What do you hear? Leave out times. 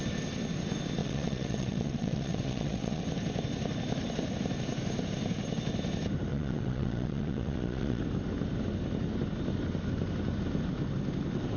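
Helicopter running at close range.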